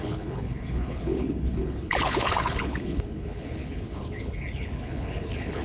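Steady low outdoor riverside ambience, with one brief louder call lasting about a second, about one and a half seconds in.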